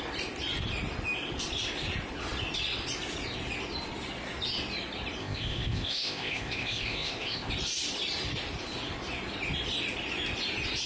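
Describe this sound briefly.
A flock of Khaki Campbell ducklings peeping continuously, many high calls overlapping, with low scuffling and thumps from the birds moving around.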